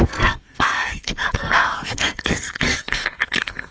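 Close-miked mouth sounds against an ear-shaped microphone cover: quick wet clicks and smacks mixed with breathy, whisper-like noises.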